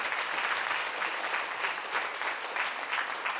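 An audience applauding in an auditorium: many hands clapping together, building in and then tailing off near the end.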